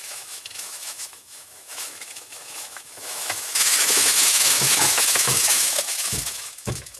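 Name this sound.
plastic bag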